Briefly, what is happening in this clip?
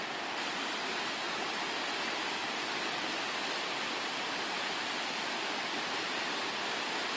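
Water pouring over a concrete dam spillway and churning in the pool below: a loud, steady rush of falling and tumbling water.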